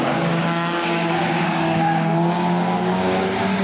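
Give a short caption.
Several race cars' engines running hard around a circuit, overlapping, their pitch rising and falling as they accelerate and shift.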